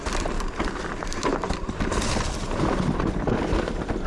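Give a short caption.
Mountain bike riding down a rocky trail: tyres crunching over stones and the bike rattling in a constant clatter of knocks over a low rumble.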